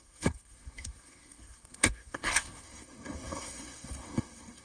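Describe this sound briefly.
A metal digging tool scraping and knocking against stone and dry soil, with irregular scrapes and a few sharp clinks, as earth is dug and raked out of a hole beneath a rock.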